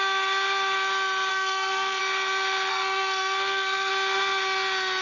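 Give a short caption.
Electric drill driving a reciprocating saw adapter under a table, its blade cutting through perforated steel angle iron.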